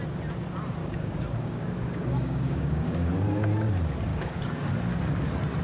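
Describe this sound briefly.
A large engine running close by with a low, steady rumble.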